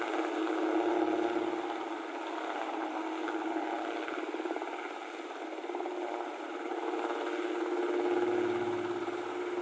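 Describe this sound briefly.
Helicopter taking off.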